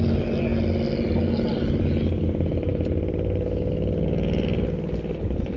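Outboard boat motor running steadily at low speed, a continuous low engine drone. A single sharp click about three seconds in.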